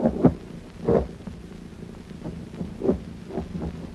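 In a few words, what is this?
anti-aircraft gun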